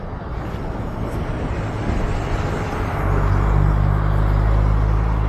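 A motor vehicle passing close by: engine hum and tyre noise build up, are loudest about three and a half to four and a half seconds in, and begin to ease near the end.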